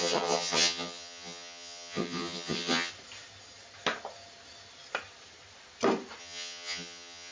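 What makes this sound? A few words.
knocking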